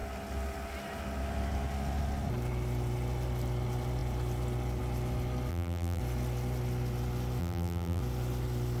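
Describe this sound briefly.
Boat outboard motor running steadily under way.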